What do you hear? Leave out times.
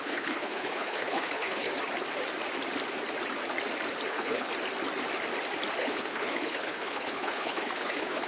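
A brook flowing steadily: an even, unbroken rush of running water with no pauses or changes.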